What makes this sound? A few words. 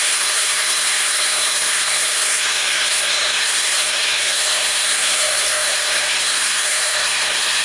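angle grinder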